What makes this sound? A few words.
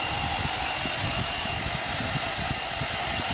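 hair dryer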